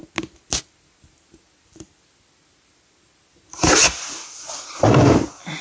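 Handling noise from a smartphone being moved and adjusted: a few light clicks, then a knock, a heavier thud and a sharp click near the end.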